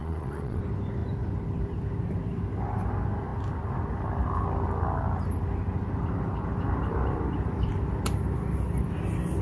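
Steady low outdoor rumble with a faint steady hum, a sharp click about eight seconds in and a louder knock near the end.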